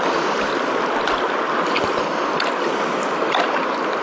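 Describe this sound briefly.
Steady rush of a river flowing over rocks.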